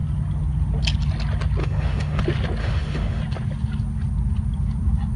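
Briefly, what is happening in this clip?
Large Munsterlander splashing out of a pond and pushing through tall wet grass with a training bumper in its mouth.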